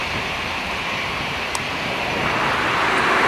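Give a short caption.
Jet engines of an Airbus A319 heard from behind as it rolls away down the runway.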